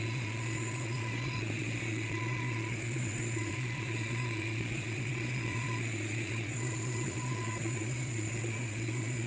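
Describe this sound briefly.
Longer Ray 5 10 W diode laser engraver cutting, with a steady machine hum and a thin whine from the gantry motors that comes and goes as the head moves.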